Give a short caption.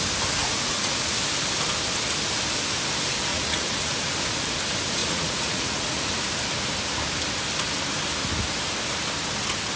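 Heavy storm rain pouring down in a steady hiss, with scattered sharp ticks of drops striking nearby surfaces.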